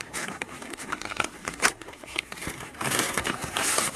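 White tissue wrapping paper crinkling and rustling as hands pull it apart and lift it. The crackling gets denser and louder about three seconds in.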